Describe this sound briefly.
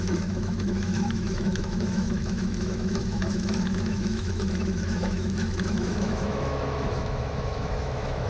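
Tillage implement's discs, shanks and harrow chains dragging through soil and corn-stalk residue behind a tractor: a steady low drone with metal scraping and clatter.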